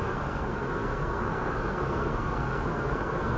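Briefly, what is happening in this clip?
Steady driving noise of a car heard from inside its cabin: tyres rolling on the road and the engine running, even in level throughout.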